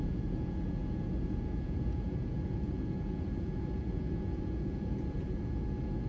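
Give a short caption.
Cabin noise of an Airbus A320neo's Pratt & Whitney PW1100G geared turbofan engines at climb thrust just after takeoff, heard inside the cabin: a steady, loud rumble with a steady whine over it.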